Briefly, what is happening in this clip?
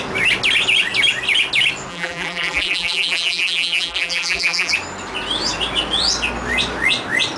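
Northern mockingbird singing: long runs of rapid repeated high notes, broken by short chirps and quick rising and falling whistles.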